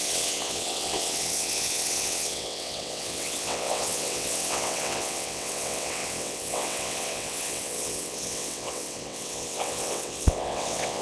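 Radio-controlled drift cars sliding around a hall floor track: a high motor whine rising and falling over a steady hiss of tyres sliding on the floor. One sharp knock about ten seconds in.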